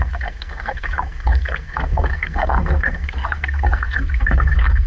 Antakalnis, Lithuania, hydrophone at the bridge
underwater microphone at the bridge